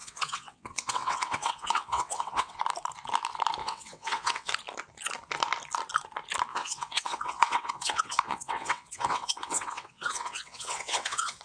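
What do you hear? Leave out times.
Ice Breakers Ice Cubes gum being chewed right against a microphone: a dense, continuous run of quick clicks and mouth sounds.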